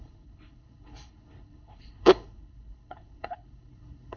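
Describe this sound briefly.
Black permanent markers drawing on paper laid on clipboards.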